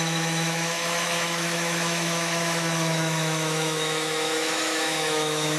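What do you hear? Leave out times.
Parkside random orbital sander running continuously while it sands raw pine with a 40-grit hook-and-loop disc: a steady motor hum over the rasp of the abrasive, its pitch wavering slightly as it works.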